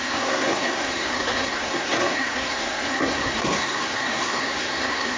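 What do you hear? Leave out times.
KitchenAid Classic stand mixer running steadily, its motor humming as the beater mixes dry bath-bomb mix with citric acid in the steel bowl. A few short sharp knocks come from things being set down on the counter.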